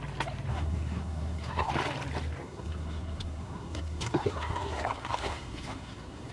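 A hoe chopping into wet mud and water hyacinth in a shallow pond, with splashing and sloshing of muddy water. There are a few sharp strikes, the loudest about four seconds in.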